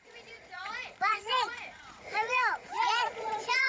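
A toddler's voice: a string of about five high-pitched, wordless calls and squeals, each rising and falling, the loudest near the end.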